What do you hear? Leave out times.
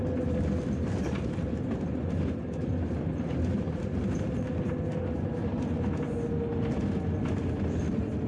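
Inside a MAZ 103 low-floor city bus under way: a steady low rumble of engine and road with scattered rattles and knocks from the body.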